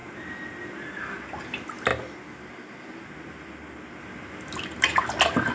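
Hands splashing in a clay bowl of water while washing peeled onions, a quick run of small splashes and drips in the last second or so. Before that, steady background noise with a single sharp knock about two seconds in.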